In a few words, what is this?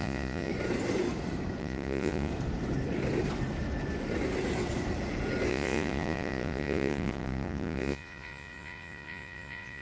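train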